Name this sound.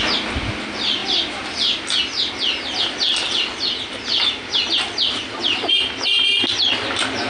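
bird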